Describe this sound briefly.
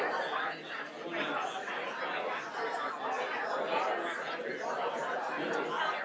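Audience chatter: many people talking at once in a large hall, a continuous murmur with no single voice standing out.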